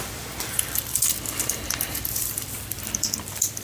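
Seiko SARB033's stainless steel bracelet clinking lightly as the watch is put on the wrist, with a few sharp clicks near the end as the clasp is fastened.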